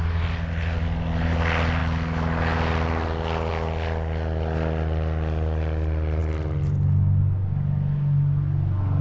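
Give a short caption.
Single-engine Cessna high-wing plane at full takeoff power climbing past.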